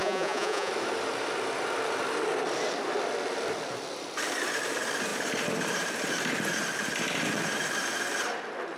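A FIRST Robotics Competition robot's electric motors running with a steady mechanical noise. About halfway through, a high steady whine comes in, then cuts off near the end.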